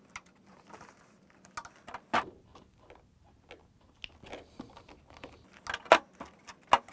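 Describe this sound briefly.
A metal hand tool clicking and tapping against a refrigerator door's plastic liner as it pushes the edge of a new door gasket in underneath. The clicks are scattered and irregular, with a few sharper, louder ones.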